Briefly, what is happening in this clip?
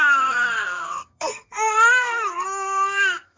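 Newborn babies crying: long wails that rise and fall in pitch.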